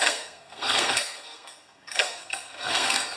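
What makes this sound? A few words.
pull starter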